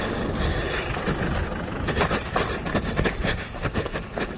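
Wind rumbling on the microphone of a handheld camera. From about one and a half seconds in, a quick irregular series of knocks follows: footsteps and camera handling as the person carrying it runs on a dirt road.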